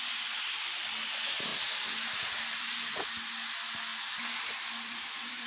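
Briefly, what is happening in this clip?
HO-scale model diesel locomotive running around its track.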